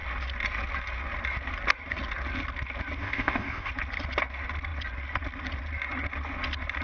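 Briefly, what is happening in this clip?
Mountain bike riding over a dirt trail, heard through a camera mounted on the bike: a deep steady rumble of wind and frame vibration, with frequent sharp knocks and rattles as the bike runs over bumps.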